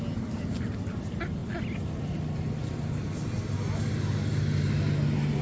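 Low, steady engine drone that grows louder toward the end, with a few faint short calls above it.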